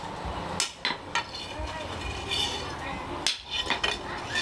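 Hand hammer striking red-hot leaf-spring steel on a steel post anvil while forging a knife blank: four sharp metallic blows at uneven spacing, two close together about a second in and two more near three and a half seconds.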